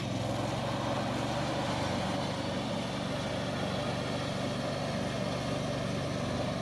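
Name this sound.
lawn mower engine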